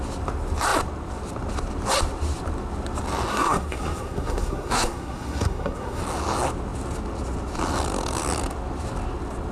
Sound effects > Objects / House appliances
OBJZipr-Blue Snowball Microphone, MCU Jeans Nicholas Judy TDC
Jeans zipper zips.
Blue-Snowball, jeans, zipper